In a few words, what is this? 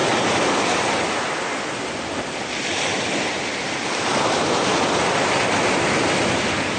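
sea waves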